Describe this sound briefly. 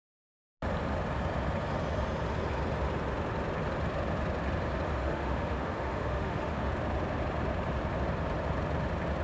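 Class 37 diesel locomotive's English Electric V12 engine running steadily as the test train pulls slowly out, with the rumble of the coaches rolling along the track.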